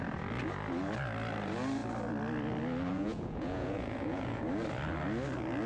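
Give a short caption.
2017 KTM 250 XC-W two-stroke enduro engine being ridden hard, revving up and falling back in pitch over and over.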